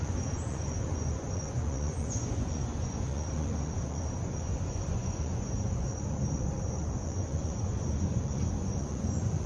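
A steady, high-pitched insect trill, over a louder, uneven low rumble.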